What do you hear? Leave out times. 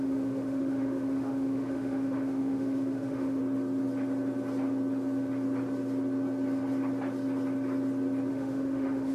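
Washing machine on its spin cycle: a steady motor hum with a constant mid-pitched tone and a few faint ticks.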